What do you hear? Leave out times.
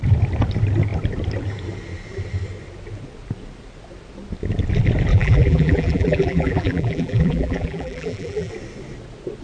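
Scuba diver breathing through a regulator underwater.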